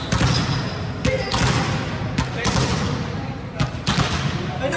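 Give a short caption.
Volleyballs being struck and bouncing on a hardwood gym floor.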